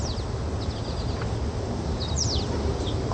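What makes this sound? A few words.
applause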